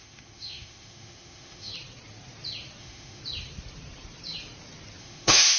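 A single shot from a Precihole NX200 Athena break-barrel air rifle about five seconds in, the loudest sound: a sharp crack together with the pellet striking the steel plate target, dying away over about half a second. Before it, a bird repeats a short falling chirp roughly every three-quarters of a second.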